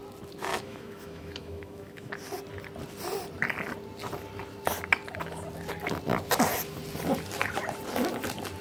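A pug puppy licking, mouthing and chewing a treat: irregular short smacks and clicks that come thicker in the second half.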